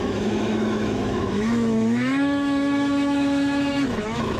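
Snowmobile engine running under throttle. About one and a half seconds in it rises in pitch, holds a steady higher note for a second and a half, then drops back.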